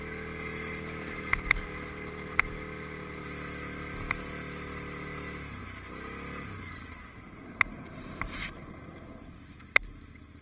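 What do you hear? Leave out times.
Kawasaki KFX quad's engine revving up and down over rough ice.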